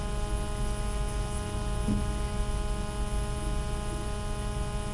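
Steady electrical mains hum with a buzz of many even overtones, unchanging throughout.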